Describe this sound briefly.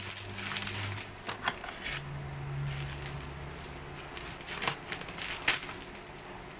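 Plastic bubble wrap crinkling and rustling as a package is pulled open and unwrapped by hand, with many scattered sharp crackles.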